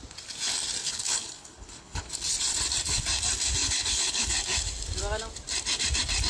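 Saw cutting through firewood in rapid back-and-forth strokes, with a short break about five seconds in.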